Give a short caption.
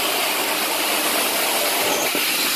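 Carpet-cleaning extraction wand's vacuum drawing air and water through its head as it is pulled across the carpet.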